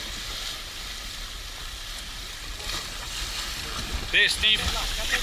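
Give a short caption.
Wind rumbling on the microphone over the wash of the sea around an inflatable boat.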